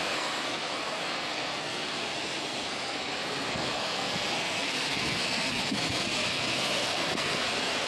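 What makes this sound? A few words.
rainstorm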